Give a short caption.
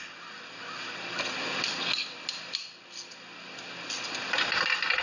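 Hand tools and small metal parts clicking and clinking against a chainsaw's plastic housing and carburettor during reassembly, in scattered short knocks over a steady background hum.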